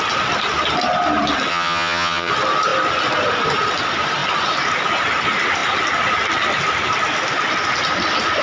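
Heavy rain falling steadily into standing water, a continuous even hiss with faint scattered drop ticks. A brief faint voice-like sound comes about a second in.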